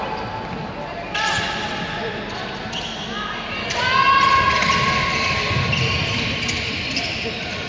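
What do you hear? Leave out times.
Handball bouncing on a wooden sports-hall floor during play, with players' high-pitched shouts and calls ringing out in the large hall.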